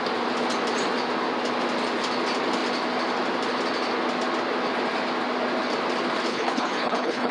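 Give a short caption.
Cabin of a city transit bus travelling at highway speed: steady engine drone and road noise, with a low hum and light clicks and rattles from the interior.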